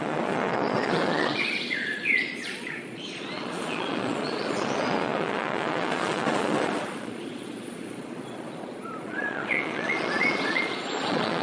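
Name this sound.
ocean waves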